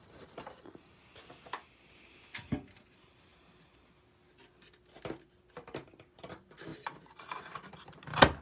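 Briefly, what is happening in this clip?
Scattered plastic clicks, knocks and rustling from handling a Hoover Commercial WindTunnel upright vacuum whose motor is not running.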